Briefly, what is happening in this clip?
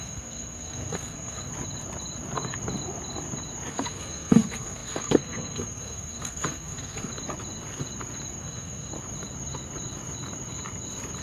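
Crickets chirping steadily in a constant high trill, with a few sharp knocks and some rustling from people moving about at an open pickup truck door.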